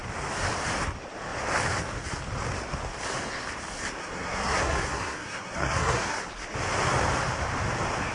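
Wind buffeting the microphone in uneven gusts, mixed with footsteps crunching through dry leaf litter.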